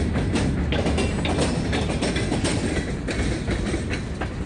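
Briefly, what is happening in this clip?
Freight cars rolling past, their steel wheels clattering steadily over the rail joints.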